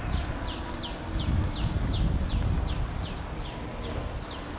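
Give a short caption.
Wind buffeting the microphone and the electric unicycle rolling over paving, a steady low rumble.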